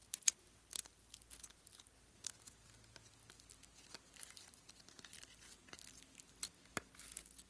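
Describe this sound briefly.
Glossy slime being stretched, pulled apart and folded by hand, giving irregular sharp pops and crackles as air pockets break.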